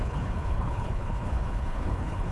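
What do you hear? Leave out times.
Steady drone of a semi-truck heard from inside the cab while driving: low engine and road rumble with a faint steady whine above it.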